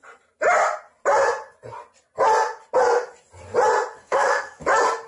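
German shepherd barking repeatedly, a run of about nine loud barks roughly every half second.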